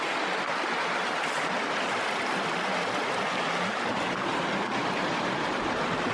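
Flowing river water rushing steadily, an even hiss with no change in level.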